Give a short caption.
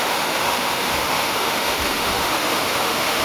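Waterfall rushing.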